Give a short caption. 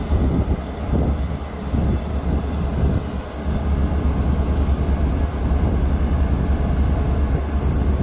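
Diesel engines of single-drum road rollers (soil compactors, an STA VV 900.D among them) running steadily under load, a heavy drone with a strong deep hum.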